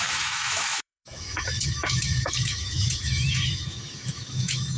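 Arum stalks and potatoes frying in hot oil in a kadai, a steady sizzle that cuts off after about a second. Then a grinding stone worked back and forth on a flat stone slab (sil-nora): a low rhythmic rumble of stone on stone with many sharp clicks.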